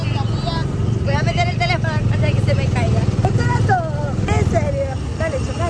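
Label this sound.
go-kart engine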